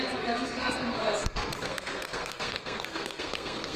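Background voices, then a loud thump about one and a half seconds in, followed by a quick, irregular run of sharp taps and slaps as a children's hand-to-hand combat bout gets under way: footwork on the mat and gloved strikes.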